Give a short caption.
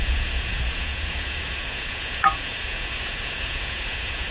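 Water pouring over a river diversion dam's spillway at high flow: a steady rushing hiss, with a low rumble that swells a few times.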